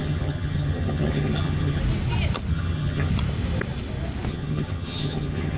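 Outdoor ambience: a steady low rumble with faint voices in the background, and two sharp clicks in the middle, about a second apart.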